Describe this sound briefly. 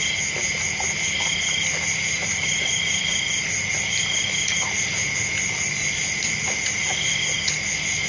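Chorus of night-calling insects: a steady high trill.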